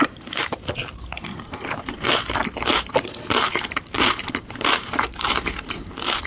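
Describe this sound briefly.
A person chewing a mouthful of crunchy food, with many sharp, irregular crunches.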